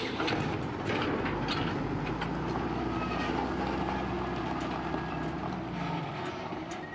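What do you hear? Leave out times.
Diesel engine of a dump truck running as the truck and its full dump trailer roll slowly over gravel, with steel bodies and drawbar rattling and knocking.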